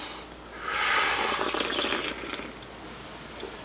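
Tea being slurped from a small cup: a soft sip at the start, then a louder, airy slurp lasting about a second.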